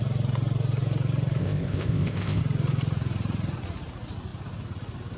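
A small engine running steadily with a low, rapidly pulsing hum, which falls away about three and a half seconds in.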